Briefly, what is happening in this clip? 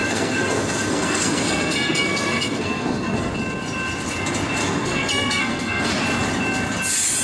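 Double-stack intermodal well cars rolling slowly past: a steady rumble of steel wheels on rail, with thin high-pitched metallic squeals that come and go.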